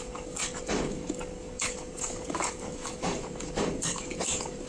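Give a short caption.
Close-miked eating with the hands: fingers squishing and mixing rice and chana masala on a steel plate, with chewing and lip smacks. The sound is made of many sharp clicks.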